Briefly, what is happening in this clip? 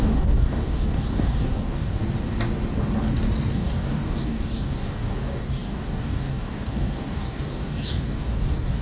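Small birds chirping, many short high calls scattered throughout, over a steady low background rumble.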